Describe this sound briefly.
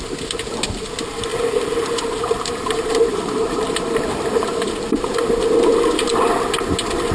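Underwater ambience picked up by a camera in its housing.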